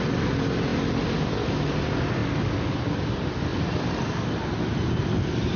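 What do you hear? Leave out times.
Street traffic noise.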